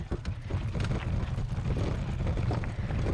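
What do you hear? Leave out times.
Mountain bike rattling and clattering over rocky dirt singletrack, with a steady rumble of wind on the helmet or bike camera's microphone.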